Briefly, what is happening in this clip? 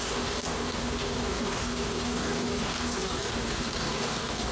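Honeybees buzzing around an opened hive, a steady wavering drone, with a few light clicks here and there.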